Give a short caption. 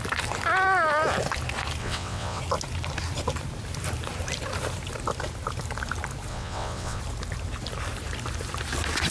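Dachshunds licking newborn puppies clean: a faint, continual run of wet licking and smacking clicks.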